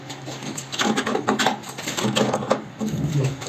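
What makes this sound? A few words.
tool clicks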